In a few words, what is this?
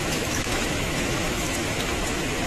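serving utensils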